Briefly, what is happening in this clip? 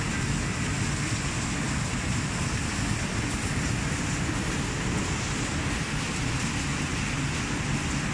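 Roll-fed die-cutting and stripping machine for paper food boxes running steadily at production speed: a dense, even mechanical noise with a low hum under it.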